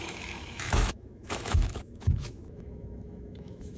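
Kitchen food-prep handling: a short rush of noise, then several sharp knocks and heavy thumps. Near the end, a spice grinder twisted over the toast gives a faint rasping.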